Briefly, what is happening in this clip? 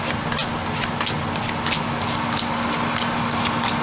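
Tarot cards being shuffled by hand.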